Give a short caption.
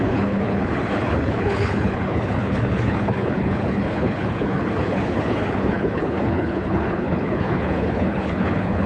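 A BNSF intermodal freight train's double-stack and trailer flatcars rolling past at speed: a steady, loud rumble and clatter of steel wheels on the rail joints.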